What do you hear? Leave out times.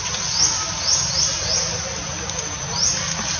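Steady high-pitched insect drone.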